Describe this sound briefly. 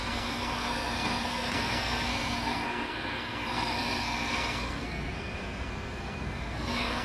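Lennox condensing gas furnace running.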